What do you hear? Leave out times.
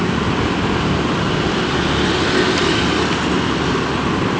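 Steady traffic noise heard from a motorbike riding among many other motorbikes: a constant low engine hum and road noise, with passing vehicles swelling up and fading away a few times.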